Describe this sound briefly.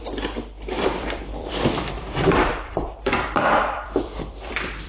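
Cardboard box being opened by hand: irregular scraping, rustling and knocking of cardboard as the lid is worked off.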